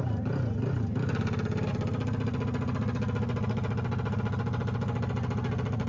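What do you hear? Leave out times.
Four-stroke single-cylinder drag bike engine, a Honda Sonic 150 fitted with a CBR fuel-injected engine, running loud at a steady fast idle with an even exhaust pulse while it waits to launch.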